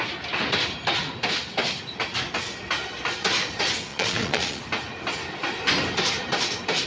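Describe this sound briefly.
Long freight train of coal hopper wagons rolling past, its wheels clacking over the rail joints in a rapid, regular clatter over a steady rumble.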